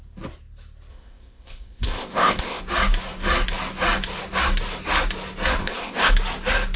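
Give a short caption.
Ridgid cordless impact driver running screws into a plywood shelf in several short bursts.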